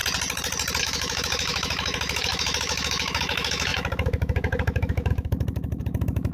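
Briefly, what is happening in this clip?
Stationary engine, the kind that drives a farm water pump, running steadily with an even, fast beat, together with water gushing and splashing.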